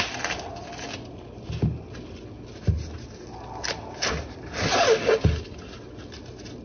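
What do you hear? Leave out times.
Green husks being ripped and peeled by hand off fresh ears of glutinous corn, in irregular tearing and rustling bursts.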